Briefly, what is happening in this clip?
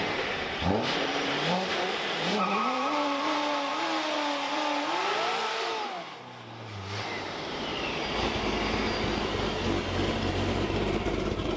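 Modified Corvette C7 Z06's supercharged V8 running.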